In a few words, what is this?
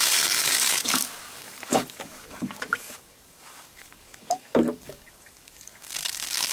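running water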